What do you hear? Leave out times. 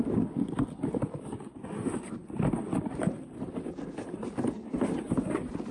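Cardboard toy box being opened from the bottom: flaps and cardboard packaging scraped and rustled by hand, with irregular taps and knocks.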